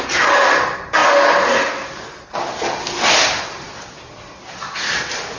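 Hand trowel scraping and smoothing a wet cement patch on a concrete floor, in several short strokes spaced a second or two apart.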